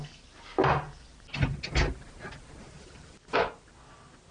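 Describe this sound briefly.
Hands handling and sliding the wooden parts of a homemade angle-grinder sliding stand on a workbench.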